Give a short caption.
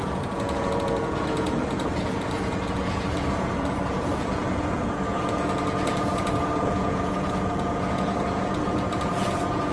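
City bus driving, heard from inside the passenger cabin: a steady engine hum and whine over low road rumble, with a few faint clicks and rattles.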